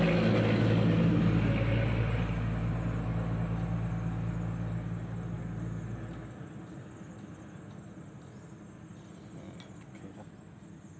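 A steady engine hum, loud at first, fades away over about seven seconds. Faint insect chirping continues underneath.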